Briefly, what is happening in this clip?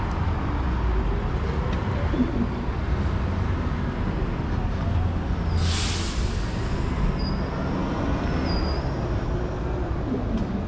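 City street traffic on a helmet-mounted action camera while cycling: a steady rumble of passing cars and wind.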